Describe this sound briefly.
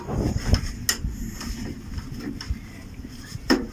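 Screwdriver and gloved hands working on the metal casing and parts of a microwave oven being taken apart: scattered clicks, taps and small metallic clinks.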